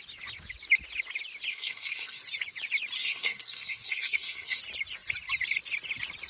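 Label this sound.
chicken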